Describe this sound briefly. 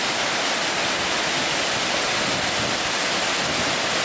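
Waterfall with a steady rush of falling water.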